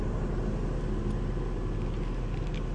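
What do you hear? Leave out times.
Crane's diesel engine running steadily, a low even drone.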